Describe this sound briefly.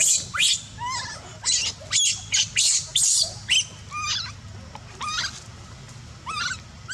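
Newborn macaque crying.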